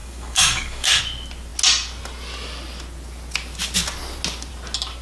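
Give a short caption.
Ratcheting torque wrench and socket working the bedplate bolts of a BMW N54 engine block: separate sharp metallic clicks and clinks.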